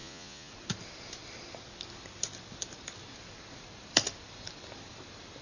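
Typing and clicking on a laptop keyboard: about nine separate, irregular keystrokes and clicks, the loudest about four seconds in.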